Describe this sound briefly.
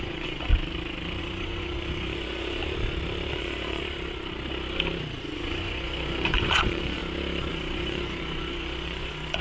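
A 1982 Honda XL125RC's single-cylinder four-stroke engine runs steadily at low revs while the bike picks its way over ruts and rocks. Sharp knocks and clatter from the bike jolting on the rough ground come a few times.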